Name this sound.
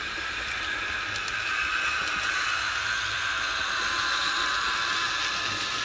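model train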